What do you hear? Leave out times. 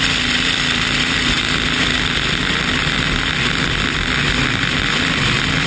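Vintage unlimited hydroplane running at speed, heard from an onboard camera: a steady engine drone under heavy rushing wind and spray noise.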